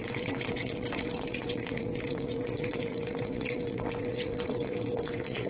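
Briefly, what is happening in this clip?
An egg frying in oil in a metal wok.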